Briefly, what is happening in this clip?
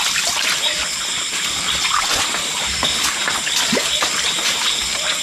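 Water sloshing and trickling, with many scattered small splashes and clicks.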